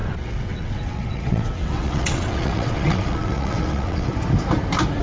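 Car engine running at idle as the car rolls slowly forward, heard from inside the cabin as a steady low rumble, with a few short sharp clicks about two seconds in and again near the end.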